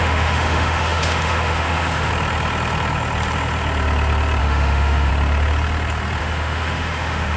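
Skid-steer loader engine running steadily, a low hum that swells a little midway.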